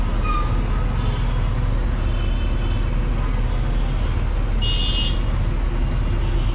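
Steady street traffic rumble, with a short high-pitched horn toot about four and a half seconds in.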